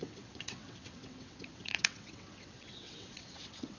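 A kitten crunching pieces of dry cat kibble: scattered short crunches, the loudest about two seconds in.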